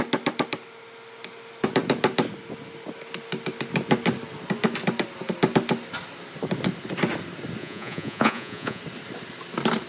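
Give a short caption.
Handsaw cutting into a clamped pine block: rapid, even strokes in bursts with short pauses.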